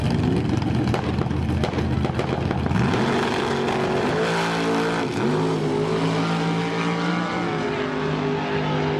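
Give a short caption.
Drag-race Chevelle's engine revving hard with tyre squeal during a burnout.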